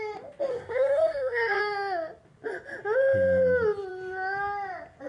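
Toddler crying in four long wailing cries, each rising and then falling in pitch, with short breaks between. The child is crying to be breastfed.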